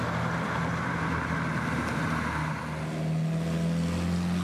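A motor vehicle engine running close by with a steady low hum, over general street traffic noise.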